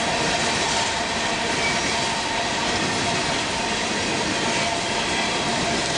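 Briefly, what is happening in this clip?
Coal train of open-top hopper cars rolling past: a steady rumble of steel wheels on rail, with a few steady high tones from the wheels running through it.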